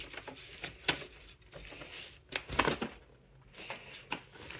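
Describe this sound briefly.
Paper gift bag rustling and crinkling as it is handled and moved about.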